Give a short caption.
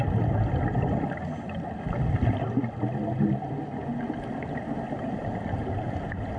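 Scuba divers' exhaled regulator bubbles gurgling underwater.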